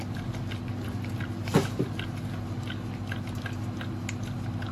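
A dog lapping milk from a stainless-steel bowl: a run of quick, irregular wet laps, with one louder short sound about two seconds in. A steady low hum runs underneath.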